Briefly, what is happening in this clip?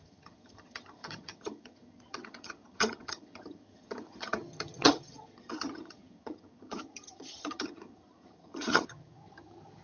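Sparse, quiet clicks and taps of small hard objects being handled.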